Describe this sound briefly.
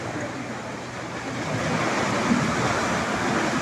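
Sea waves washing against the rocks of a sea cave.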